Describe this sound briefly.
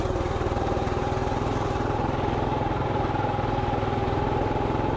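Coleman RT200 minibike's 200cc single-cylinder engine running under way.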